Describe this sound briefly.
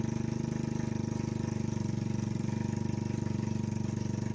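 Lifan 125 single-cylinder four-stroke engine in a Honda XR70 pit bike, started from cold.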